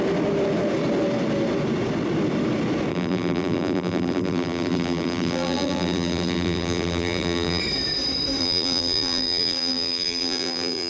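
Cercanías Madrid commuter train running through the station with a loud, steady rumble. From about halfway in, a high-pitched metallic squeal of several held tones builds, and it all cuts off sharply near the end.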